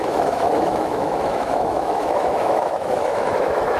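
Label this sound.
skateboard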